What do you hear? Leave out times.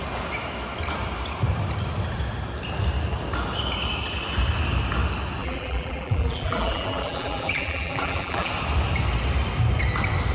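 Badminton rally in a large hall: sharp cracks of rackets hitting the shuttlecock, shoes squeaking on the court mats and thudding footfalls, with voices from other courts in the background.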